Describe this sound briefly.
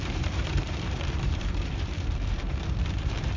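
Rain hitting the windshield and roof of a moving vehicle, heard from inside the cab, over a steady low rumble of engine and tyres on the wet road.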